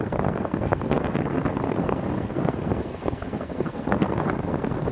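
North Sea surf breaking and washing up a flat sandy beach, a steady rushing wash that swells and eases, with wind buffeting the microphone.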